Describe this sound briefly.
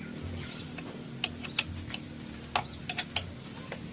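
Sharp metal clicks and knocks from a motorcycle kick-start lever being fitted and worked on its shaft.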